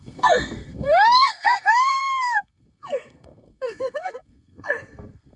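A dog giving a string of high whining cries, each rising and then falling in pitch: several run close together for about a second and a half, then a few shorter ones follow.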